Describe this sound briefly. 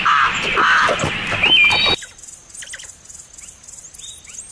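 Crows cawing.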